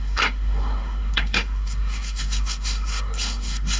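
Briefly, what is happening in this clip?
Bristle brush dabbing and rubbing metallic finger wax onto a rough, painted glass vase.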